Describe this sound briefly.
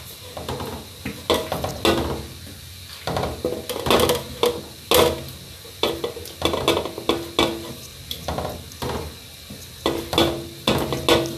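Small dough balls being dropped one by one into coconut milk in a stainless steel pan and stirred with a wooden spatula: irregular light knocks and clinks against the metal.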